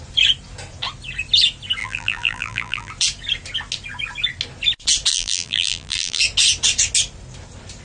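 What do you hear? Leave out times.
Budgerigars chattering and warbling: a continuous run of short chirps and warbled notes.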